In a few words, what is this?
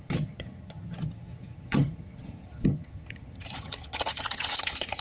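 card pack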